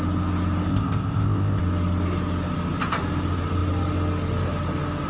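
Steady, deep hum of an idling engine, even throughout, with a few light clicks about a second in and again about three seconds in.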